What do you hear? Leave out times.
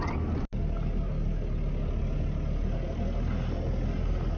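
Steady low rumble of a car engine and road noise heard from inside a moving car.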